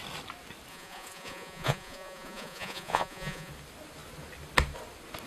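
Soft ticks and crinkles of hands peeling and folding a napa cabbage leaf for a wrap, a few separate clicks with a brief leafy rustle near the end.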